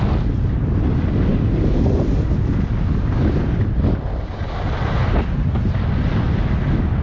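Wind buffeting the microphone of a camera carried by a skier going downhill, a steady low rumble, with the hiss of skis sliding on groomed snow. It eases briefly a little before four and a half seconds in.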